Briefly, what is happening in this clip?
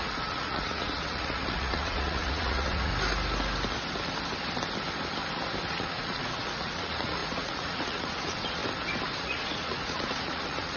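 Tata Punch compact SUV's engine running at low speed while the car is manoeuvred slowly, heard from outside.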